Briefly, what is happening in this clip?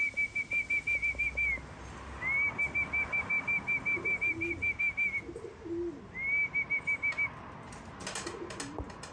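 Racing pigeons cooing in the loft, with a few sharp clicks.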